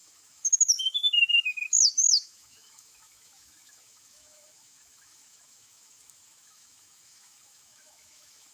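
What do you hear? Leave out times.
Brown-chested jungle flycatcher singing.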